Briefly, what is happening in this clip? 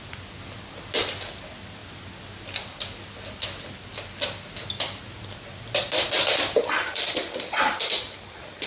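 Two dogs playing: irregular short scuffling and breathy bursts, in clusters, with a few faint high whimpers.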